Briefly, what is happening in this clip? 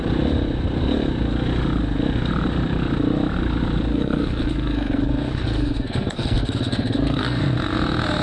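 Husqvarna FE 250 four-stroke single-cylinder enduro motorcycle engine running at part throttle, its pitch rising and falling with the throttle, with scattered knocks and clatter from the bike over rough ground.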